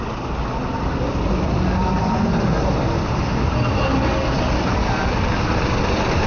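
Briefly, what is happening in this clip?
Steady city street traffic: cars, pickups and motorbikes passing.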